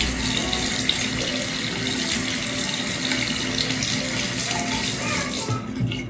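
Bathroom sink tap running, water splashing into the basin as a steady hiss, turned off about five and a half seconds in.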